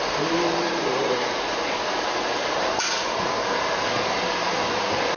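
A steady, loud rushing noise with faint voices beneath it, cutting off suddenly shortly before the end.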